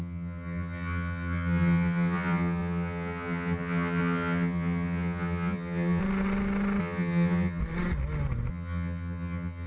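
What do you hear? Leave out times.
Rotax Max 125cc single-cylinder two-stroke kart engine at racing pace, its pitch climbing as it accelerates and dropping sharply each time the throttle is lifted for a corner, several times over.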